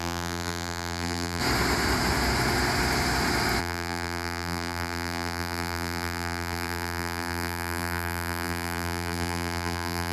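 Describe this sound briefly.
Bizon Z056 combine harvester at work: its six-cylinder diesel engine and threshing machinery make a steady drone.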